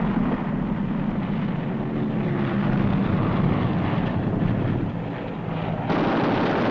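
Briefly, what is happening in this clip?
Rapid aircraft machine-gun fire over the steady drone of aircraft engines.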